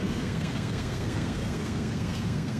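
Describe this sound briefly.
Double-stack container well cars of a freight train rolling past, their steel wheels running on the rails in a loud, steady rumble.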